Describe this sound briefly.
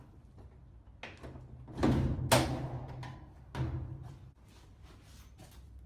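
Irregular plastic clicks, snaps and knocks as the snap locks of a Whirlpool top-load washer's plastic control console are released and the console is worked up off the cabinet.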